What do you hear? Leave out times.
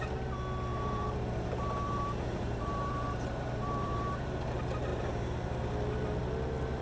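Diesel engine of a Moffett truck-mounted forklift running steadily under way.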